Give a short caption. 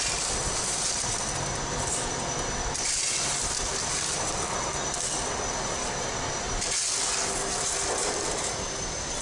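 Coarse crushed-stone aggregate, 10–12.5 mm pieces, scooped by hand from a metal pan and dropped into a cylindrical measure: the stones clatter and rattle against each other and the metal.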